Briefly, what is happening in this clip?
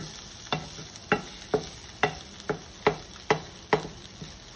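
Eggs sizzling in a cast-iron skillet while a spatula scrapes and knocks against the pan to scramble them.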